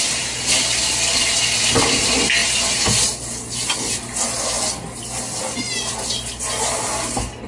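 Kitchen tap running into the sink as raw shrimp are rinsed under it, with a few light knocks about two and three seconds in.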